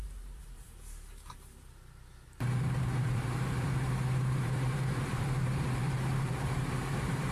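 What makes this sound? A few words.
car engine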